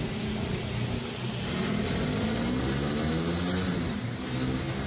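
An engine running with a low rumble; its pitch climbs from about two seconds in and sinks back by about four and a half seconds.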